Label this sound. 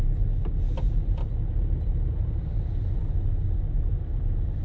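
car engine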